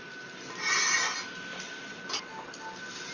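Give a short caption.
Thick salted slices of beef skirt (harami) sizzling on a yakiniku mesh grill over the flame.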